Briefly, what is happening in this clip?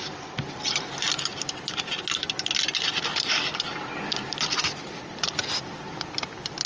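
Aluminium foil crinkling and crackling in the fingers in irregular spells, with sharp clicks of small side cutters snipping through the foil.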